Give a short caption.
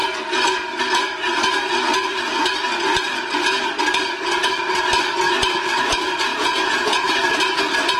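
Many large cowbells worn by Klosn bell-bearers (Scheller) clanging together in a dense, unbroken din, the strikes running into one another.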